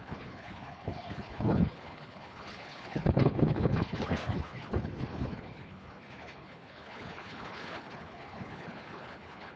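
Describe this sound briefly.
Rain and gusty wind in a storm.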